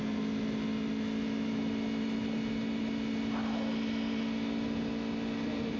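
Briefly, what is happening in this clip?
2021 Aprilia Tuono Factory motorcycle engine running at steady revs while riding, with wind rush over the bike-mounted camera's built-in mic.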